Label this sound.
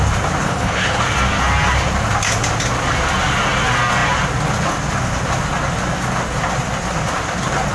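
wok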